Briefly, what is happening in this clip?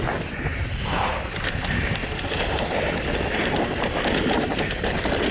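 Mountain bike running fast down a dirt trail: tyres rolling over dirt and rock with constant rattling and clatter, and wind rushing on the microphone.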